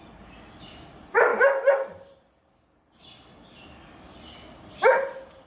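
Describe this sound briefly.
Dogs barking in rough play.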